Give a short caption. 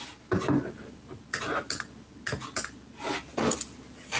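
Computer keyboard being typed on, in short irregular clicks and taps.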